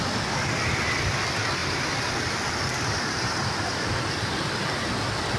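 Sea waves breaking over a rocky shelf and washing through the rock pools: a steady, even rush of surf with no single crash standing out.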